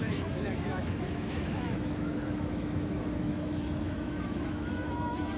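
Fairground ambience: a dense, steady mechanical noise from carnival machinery with a steady hum that gets stronger about halfway through, and crowd voices over it.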